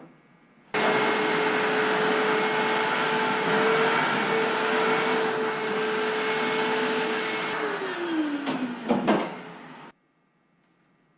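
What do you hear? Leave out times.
A few knocks.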